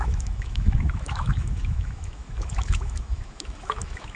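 Wind buffeting the kayak-mounted camera's microphone as a low rumble that dies away near the end, over light splashes and drips of water from kayak paddle strokes.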